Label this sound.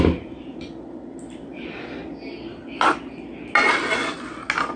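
pot and spoon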